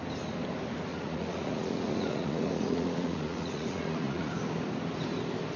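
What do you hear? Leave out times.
Outdoor ambience.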